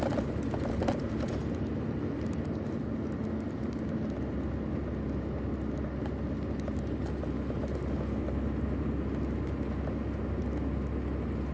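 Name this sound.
bus engine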